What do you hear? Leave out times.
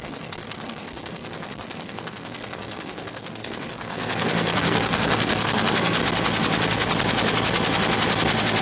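UH-1 Huey helicopter rotor chopping steadily in a fast, even beat, heard close as from aboard in flight.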